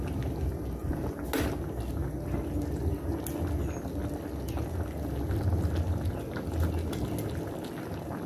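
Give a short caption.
Papaya in coconut milk (ginataang papaya) bubbling at a boil in a pot, a steady low bubbling. Three sharp clicks sound over it.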